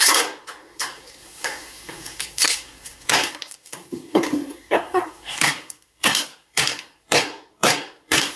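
Old wooden mallet pounding a sheet of wax through release paper on a wooden board, flattening it to an even thickness. Scattered knocks at first, then a steady run of hard blows about two a second over the last four seconds.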